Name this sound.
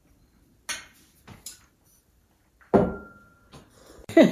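laughter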